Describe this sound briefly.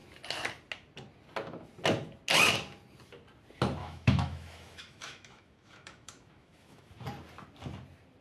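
Hand tools being handled at a motorcycle engine: irregular metallic clicks, knocks and rattles.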